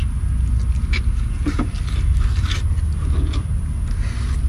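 Steady low rumble of wind on the microphone, with a few faint scrapes and taps of a fillet knife and catfish fillet on a plastic cutting board.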